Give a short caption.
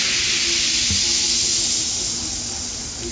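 Baking soda and vinegar fizzing in a bowl: a faint, steady hiss of bubbles bursting as the mixture reacts.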